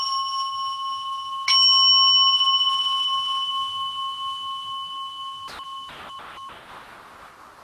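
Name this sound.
bell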